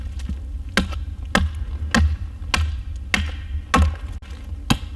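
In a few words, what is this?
hatchet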